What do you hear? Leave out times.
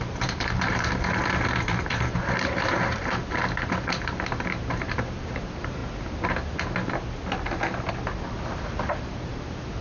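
Small hard parts of an RC truck's shock absorbers being handled and fitted together: quiet clicking, tapping and rattling in several bursts.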